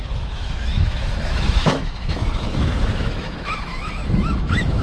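Arrma Kraton 4S RC monster truck's brushless electric motor whining, rising and falling in pitch as the throttle is worked, over a low rumble. There is a sharp knock about two seconds in.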